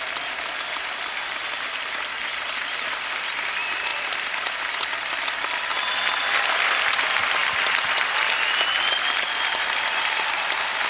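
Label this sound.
crowd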